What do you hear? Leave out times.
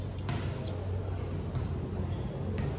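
Volleyballs being struck and hitting the floor: several sharp slaps in a row.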